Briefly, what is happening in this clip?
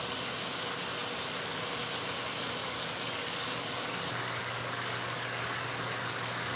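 Stove's vent fan running with a steady whoosh and low hum, over beef bulgogi simmering and sizzling in its marinade in a cast iron skillet.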